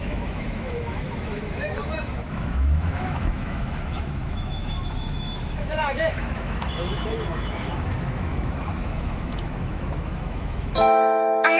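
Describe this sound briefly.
Street traffic: vehicle engines and road noise run steadily, with a few short horn toots and scattered voices in the background.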